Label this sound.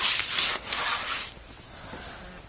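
scraping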